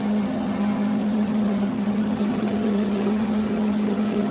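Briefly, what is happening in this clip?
Volvo 240 rally car's engine at full throttle, heard from inside the cabin on a gravel stage. The revs are held high and steady, with brief dips at gear changes.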